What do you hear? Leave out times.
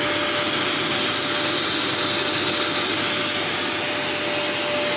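Electric cold fogger running steadily, its blower hissing as it sprays a fine insecticide mist, with a steady whine through it.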